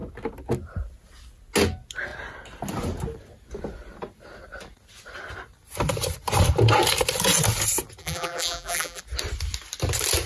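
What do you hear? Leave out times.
Plastic food packaging rustling and crinkling, with clicks and knocks, as food is taken out of a fridge and handled.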